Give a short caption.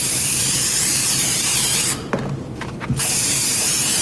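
Aerosol spray can of matte sealer spraying in three bursts of even hiss.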